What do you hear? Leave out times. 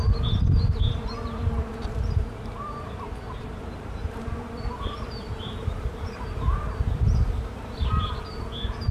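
Honeybees buzzing at cherry blossoms, a steady hum, with occasional low rumbles of wind on the microphone.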